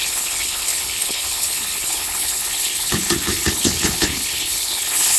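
Butter sizzling as it melts in a hot nonstick frying pan. A metal spoon taps against the pan in a quick run of about seven taps around three seconds in. The sizzle grows louder near the end as the butter starts to bubble.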